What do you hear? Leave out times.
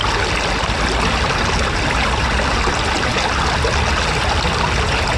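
Shallow river water flowing and babbling over stones, a steady, even rush.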